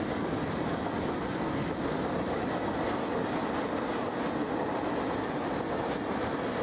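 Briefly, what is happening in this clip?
Freight train of car-carrier and timber-loaded wagons running past over a level crossing.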